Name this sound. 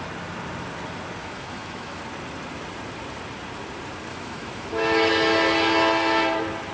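train horn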